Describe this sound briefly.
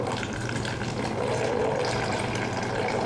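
Water pouring out of a plastic chicken waterer into a plastic bowl, splashing and trickling.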